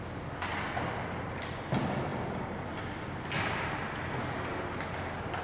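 Ice hockey play echoing in an arena: four sharp bangs of the puck and players hitting the boards, over steady rink noise.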